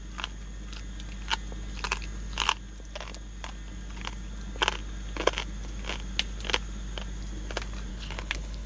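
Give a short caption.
A person chewing and biting into food.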